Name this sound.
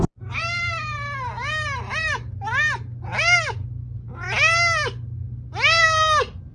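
cat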